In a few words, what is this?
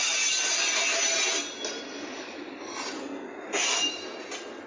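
train wheels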